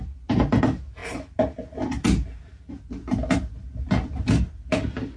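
Metal airsoft gearbox shell and its wiring being handled on a tabletop: an irregular run of small clicks, taps and knocks, a couple of them sharper than the rest.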